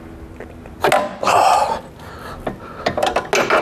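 16 mm wrenches on a rusty sway bar link nut, clicking and clinking as the nut is worked to break it free: a sharp metallic click about a second in, a short scraping rasp, then a run of quick clicks and knocks near the end.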